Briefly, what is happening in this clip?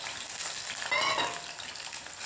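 Cut potato pieces deep-frying in hot oil in a stainless steel kadhai: steady, dense sizzling and crackling.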